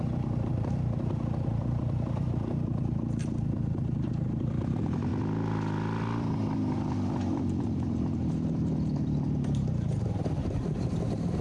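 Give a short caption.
Vintage Czechoslovak two-stroke motorcycles under way on the road.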